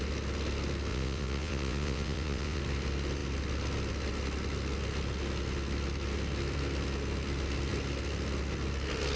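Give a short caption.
De Havilland Tiger Moth's four-cylinder engine and propeller running loud and steady as the biplane climbs away after takeoff, heard from inside the open cockpit.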